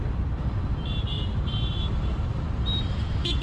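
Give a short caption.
City traffic heard from a motorcycle: a steady low rumble of engines and road noise.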